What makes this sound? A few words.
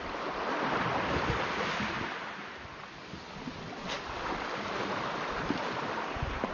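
waves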